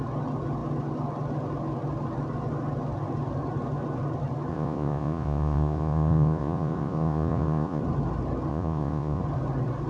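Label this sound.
hum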